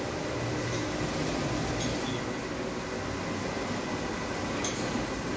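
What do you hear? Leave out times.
Maxis automatic carpet washing machine running, its row of rotating brush discs scrubbing a foamy carpet.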